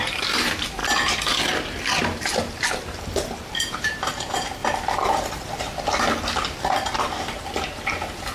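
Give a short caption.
A German Shepherd–Chow Chow mix dog eating raw food from a glass bowl. His teeth and muzzle knock and clink against the glass in an irregular run of sharp clinks, a few of them louder.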